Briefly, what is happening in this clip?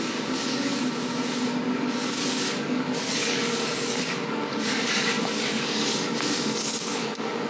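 Irregular rubbing and scraping of leather as a shoe upper is pressed and worked by hand over a shoe last, coming in repeated short scuffs, over a steady low hum.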